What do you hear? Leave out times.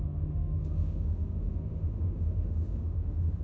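A car driving, heard from inside the cabin.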